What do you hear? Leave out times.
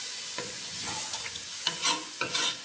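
Steel spoon stirring chickpeas in an aluminium pressure-cooker pot over a steady frying sizzle, with repeated clinks and scrapes of the spoon against the pot.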